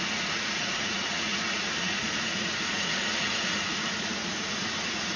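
Dutair DB 540 side channel blower running steadily at fixed speed: an even hiss of moving air with a faint low hum underneath.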